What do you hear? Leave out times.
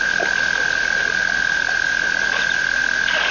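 Frog chorus: a steady high-pitched drone.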